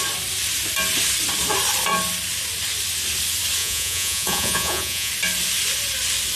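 Shredded cabbage, carrot and capsicum sizzling in oil in a stainless-steel kadhai as a steel spatula stirs them, with several sharp metal-on-metal clinks and scrapes of the spatula against the pan.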